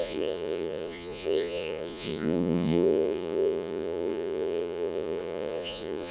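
Water running from a tap into a sink.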